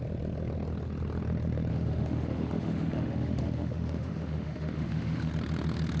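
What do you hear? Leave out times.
The 37-litre Rolls-Royce Griffon V12 of a Supermarine Spitfire Mk.XVIIIe running at low power as the fighter taxis.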